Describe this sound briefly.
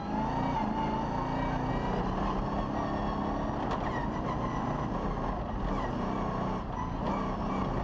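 Off-road rally car's engine running hard at speed, heard from inside the cabin, its pitch rising and falling a little with the throttle. Frequent short knocks and rattles come from the car jolting over the rough dirt track.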